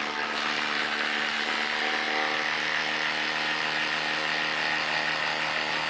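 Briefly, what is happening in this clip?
Milwaukee cordless impact driver hammering steadily without a break as it drives a long lag screw into a wooden stump through a socket adapter, under heavy load.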